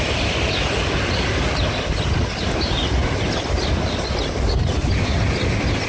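Small songbirds chirping, with quick high calls repeating several times a second, over a low rumble of wind on the microphone.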